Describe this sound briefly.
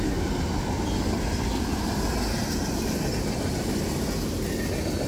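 A long freight train's cars rolling past close by.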